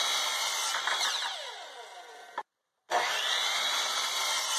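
Electric miter saw cutting through a wooden board, its motor whine falling away as the blade spins down. The sound cuts out briefly just past halfway, then a second run of cutting and spinning down follows.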